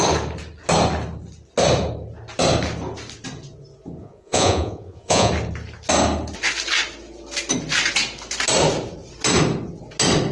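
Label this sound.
hammer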